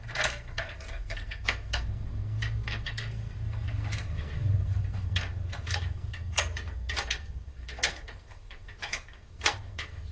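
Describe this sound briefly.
Irregular ratcheting clicks and light metal clatter from work at a bicycle's rear wheel hub, coming in dense runs, over a low steady hum.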